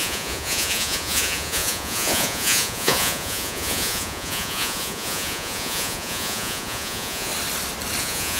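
A small detailing brush rubbing tyre dressing into a rubber tyre sidewall: faint, irregular brushing strokes.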